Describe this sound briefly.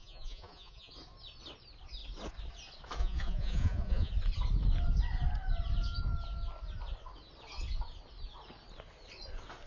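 Chickens clucking and calling nearby.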